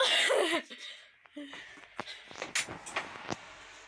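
A person coughs loudly once near the start. A few sharp clicks and knocks follow in the second half, as items are handled on the kitchen counter.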